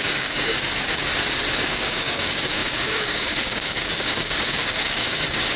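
Small electric motor driving a Lego Technic gear and pulley mechanism, a steady high whirring with one sharp click about four seconds in.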